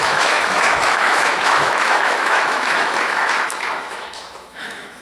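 Congregation applauding, dying away over the last second or two.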